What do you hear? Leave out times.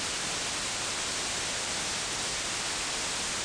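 Steady, unchanging hiss of static with no other sound.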